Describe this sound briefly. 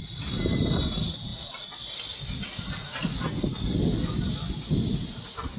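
A steady, high-pitched chorus of insects shrilling outdoors, swelling and easing slightly, over an irregular low rumble.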